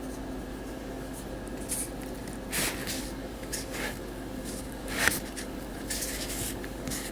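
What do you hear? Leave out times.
A utensil spreading thick peanut butter filling in a disposable aluminium pie pan: scattered short scrapes and crinkles of the foil pan, over a steady faint hum.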